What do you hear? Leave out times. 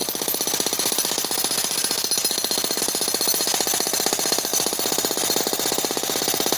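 Corded electric demolition hammer (breaker) running continuously, its chisel bit pounding into rock in a rapid, steady hammering.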